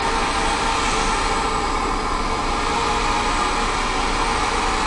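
Blade Nano QX micro quadcopter's small motors and propellers whirring steadily in flight, under an even hiss.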